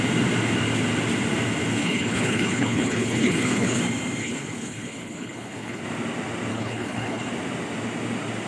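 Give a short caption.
KRL Commuter Line electric train running along a station platform: a steady rumble of wheels on rails with a faint high whine.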